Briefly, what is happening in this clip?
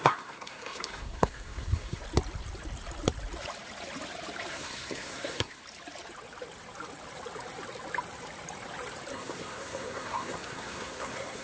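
Shallow stream trickling and gurgling over stones, with a few sharp knocks and clinks of cookware being handled.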